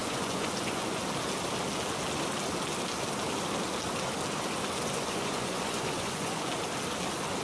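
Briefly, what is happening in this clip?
Steady rain, an even hiss that does not change.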